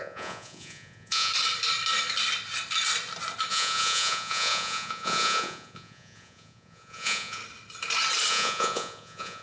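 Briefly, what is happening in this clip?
Metal tube parts of a brushed-nickel floor-mount tub filler scraping and clinking as they are handled and fitted together, in three stretches with short pauses between, a thin ringing note under the first stretch.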